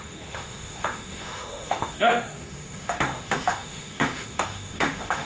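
Table-tennis rally: the plastic ball clicking off bats and the Powerspin 200 table. The hits come about half a second apart at first, then quicken to about three a second about two and a half seconds in.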